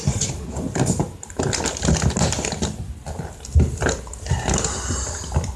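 Fingers picking and scratching at the seal of a cardboard box, with soft crinkling and irregular small clicks and ticks.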